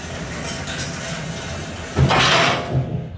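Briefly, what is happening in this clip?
1997 GMC Sierra C1500 pickup's engine starting.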